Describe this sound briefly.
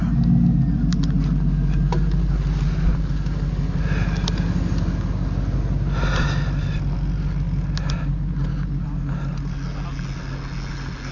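Mountain bike riding along a wood-chip dirt trail: a steady low rumble of tyres on the ground and wind on the camera microphone, with a few sharp clicks and rattles from the bike.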